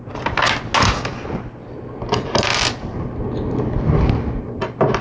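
Small plastic LEGO pieces clicking and rattling as they are handled and pressed onto a plate: a few sharp clicks and a short rattle about two seconds in.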